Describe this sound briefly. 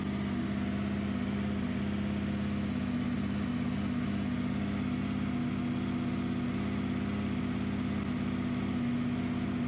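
Honda VFR800 VTEC's V4 engine idling steadily at a constant speed, not revved, on its first run after a top-end rebuild with the valve clearances reset. It is running smoothly, held at idle while oil works its way round the freshly reassembled top end.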